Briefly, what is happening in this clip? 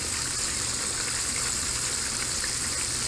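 Breaded bream frying in hot oil in a skillet on a propane camp stove.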